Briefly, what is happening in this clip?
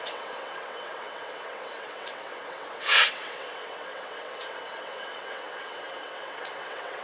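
Freight diesel locomotives standing and idling with a steady hum.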